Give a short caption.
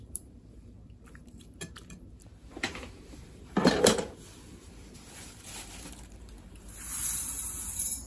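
Kitchen prep sounds: scattered clicks and taps of utensils and glassware.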